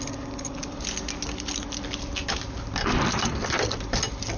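A bunch of keys jangling, with many small metallic clicks. From about three seconds in, louder rattling and clunks as a key is worked in the front-door lock.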